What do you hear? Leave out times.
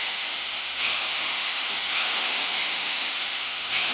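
Handheld electric drill with a paddle mixer running in a bucket, churning household food waste, water and bacteria into a slurry. The drill runs loud and steady.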